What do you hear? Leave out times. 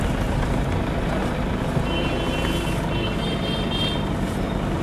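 Engine and road noise of a car driving slowly, heard from inside the cabin, with a few brief high tones from the surrounding traffic.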